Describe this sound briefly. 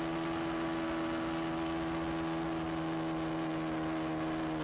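Motorcycle engine running steadily under load on a climb, over rushing wind noise.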